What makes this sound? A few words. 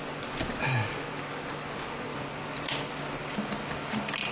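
plastic clip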